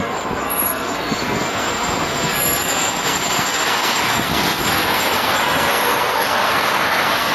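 City street traffic noise, a steady rush of passing cars and buses that grows louder in the second half, with low rumbling of wind on the microphone.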